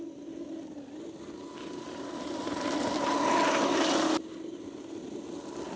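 Traxxas UDR radio-controlled truck on a 6S battery: its brushless motor and drivetrain whine under throttle on snow. The whine grows louder, with a rushing hiss of snow thrown by the tyres as the truck passes close. It drops off sharply about three-quarters of the way through.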